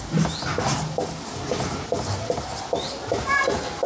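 Dry-erase marker writing digits on a whiteboard: a string of small taps, about two to three a second, one per stroke, with a few short squeaks of the tip on the board.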